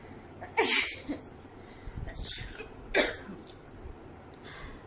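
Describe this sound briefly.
A woman sneezing again and again.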